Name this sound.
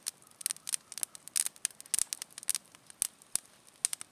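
campfire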